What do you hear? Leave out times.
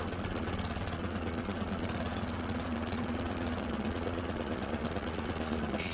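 Briggs & Stratton single-cylinder push-mower engine running steadily just after being pull-started with a newly replaced recoil starter.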